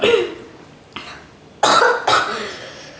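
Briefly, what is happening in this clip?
A young woman coughing as a very hot chili chip burns her throat.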